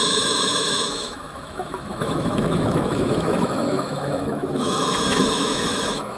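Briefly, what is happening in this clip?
Scuba diver breathing through a regulator underwater.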